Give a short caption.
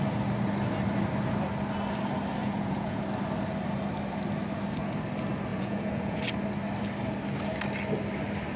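Instant noodles and egg frying in a large iron wok: a steady sizzle over a low hum.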